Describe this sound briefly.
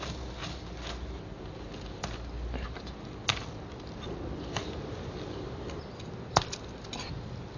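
Small clay pebbles in a ceramic pot clicking and crunching as fingers dig among them around the plant's stems, in irregular sharp clicks.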